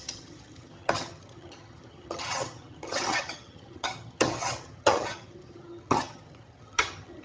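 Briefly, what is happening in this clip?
A flat metal spatula scraping and knocking against a metal kadai as rice is stirred and mixed, a dozen or so sharp clinks and scrapes at irregular intervals.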